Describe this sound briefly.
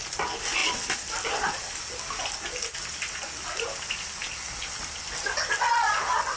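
Battered banana slices deep-frying in hot oil in a wok: a steady sizzle full of fine crackling spatters.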